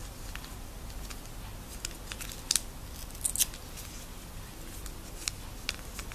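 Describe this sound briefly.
Hands handling a paper sugar sachet over a glass of coffee: small crinkles and sharp ticks at irregular intervals.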